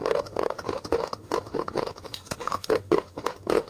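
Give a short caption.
Soft dry clay crumbled and crushed between fingers, a dense, continuous crunching crackle.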